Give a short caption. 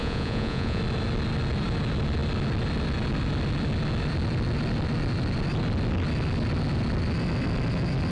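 Syma X5C quadcopter's small electric motors and propellers whining steadily and loudly, picked up close by the drone's own onboard camera as it lifts off and climbs.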